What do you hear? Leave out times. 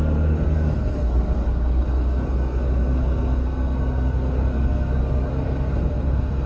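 Off-road vehicle's engine running under way at speed, its note climbing and dropping a few times.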